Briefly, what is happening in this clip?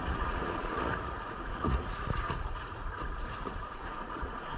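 River water rushing and gurgling around a kayak on a moving river, with uneven wind rumble on the action-camera microphone and a few light knocks.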